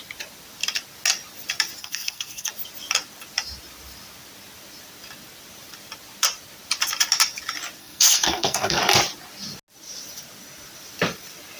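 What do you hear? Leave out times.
Light clicks and taps of 3D-printed PLA plastic paddle-wheel parts being handled and fitted together.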